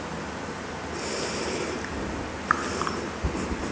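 A quiet pause before the recitation: a faint hissing breath drawn in at the microphone for under a second, about a second in, then a softer breath with a small click and a few soft knocks near the end.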